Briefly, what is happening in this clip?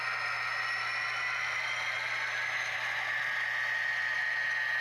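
Tsunami sound decoders in HO scale Norfolk Southern diesel locomotives (a Walthers GP60 and an Atlas B40-8) playing diesel engine sound through their small speakers.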